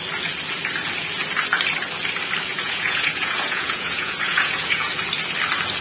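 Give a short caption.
Zucchini slices deep-frying in hot oil in a frying pan, a steady crackling sizzle of many tiny pops.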